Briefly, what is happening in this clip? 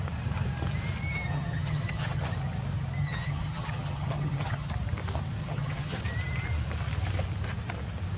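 Infant long-tailed macaque crying.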